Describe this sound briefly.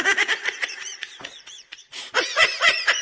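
Hearty laughter.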